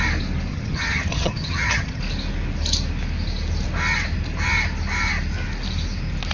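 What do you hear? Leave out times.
A crow cawing in three short runs of three or four caws. A few sharp knocks of a steel cleaver striking a goat trotter on a wooden stump come between them.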